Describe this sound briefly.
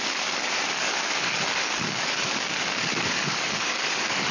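Very heavy rain pouring onto a street and pavement, a steady dense hiss.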